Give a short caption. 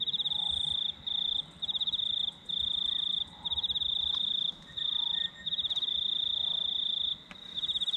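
A cricket calling.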